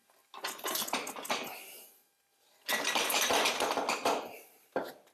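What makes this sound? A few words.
metal clatter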